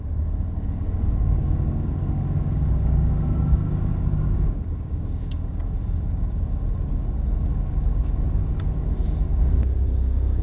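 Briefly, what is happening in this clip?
Road noise of a camper van driving at highway speed, heard from inside the cab: a steady low drone of engine and tyres.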